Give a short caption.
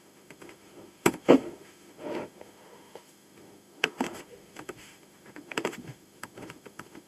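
Typing on a laptop keyboard: irregular key clicks with short pauses as a word is deleted and retyped, a few taps louder than the rest.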